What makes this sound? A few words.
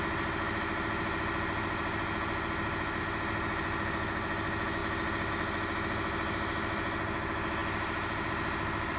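fire truck engine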